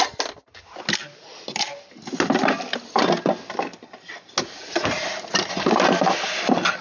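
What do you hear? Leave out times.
Irregular knocks, clunks and clinks as camping gear is unloaded and set out: a wooden tabletop board and folding metal-frame tables are handled and set down.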